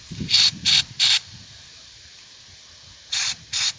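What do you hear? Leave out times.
Aerosol can of silicone spray hissing through its straw nozzle in six short squirts.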